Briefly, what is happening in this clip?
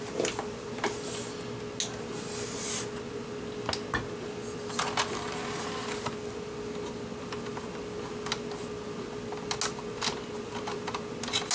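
Plastic clicks, knocks and brief rustling as the front panel is fitted back onto a Philips AJ6111/37 under-cabinet CD player.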